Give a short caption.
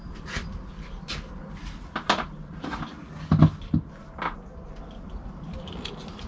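Hands handling a plastic Konnwei OBD adapter and its coiled cable and connector: scattered plastic clicks, taps and rustles.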